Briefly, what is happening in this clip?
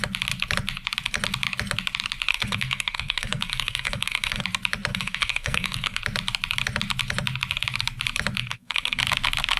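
Continuous typing on a Cannonkeys Reverie 65% top-mount metal mechanical keyboard fitted with stock, unlubed Cannonkeys Anubis tactile switches: a steady run of keystrokes with a few brief pauses. The reviewer hears it as flat and hollow, with case ping from metal touching metal that the soft foam does not stop, and with slight ticking from the stock switches.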